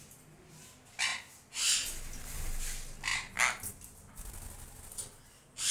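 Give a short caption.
Sun conures flapping and fluttering their wings in several short bursts as they move about and land.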